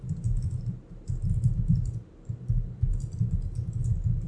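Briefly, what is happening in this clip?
Typing on a computer keyboard in irregular runs of keystrokes with short pauses between them.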